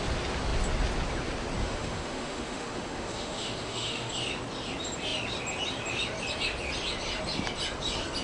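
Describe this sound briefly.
Outdoor ambience over a steady low background noise.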